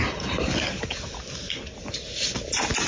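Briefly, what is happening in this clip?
Small dog eating food off a hardwood floor: sharp clicks as it picks up and chews the pieces.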